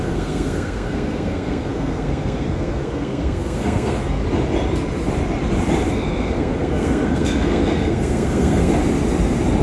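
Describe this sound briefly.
R179 subway train running through a tunnel, heard on board: a steady rumble of wheels on rail.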